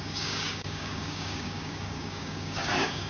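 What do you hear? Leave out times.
Pulp molding tray production line running.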